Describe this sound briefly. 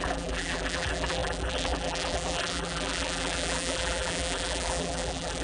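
A 4 gpm pressure washer runs steadily with a low hum, its high-pressure water jet hissing against the body and tracks of a compact track loader. The hiss shifts a little as the spray moves over different parts of the machine.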